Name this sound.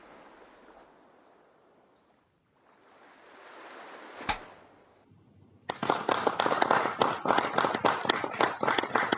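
applause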